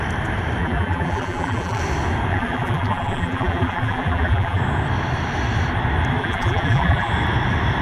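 B-52 bomber's eight jet engines at takeoff power during its takeoff roll: a steady, deep, dense jet noise that slowly grows louder as the aircraft comes down the runway.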